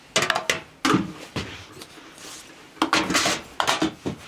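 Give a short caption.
Glass jars being set down into galvanized metal buckets: irregular clinks and knocks of glass against metal, coming in several clusters.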